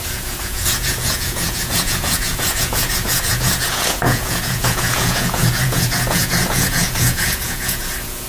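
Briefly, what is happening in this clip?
Oil pastel rubbed back and forth on paper, shading in a large area; faint, with a couple of light ticks along the way.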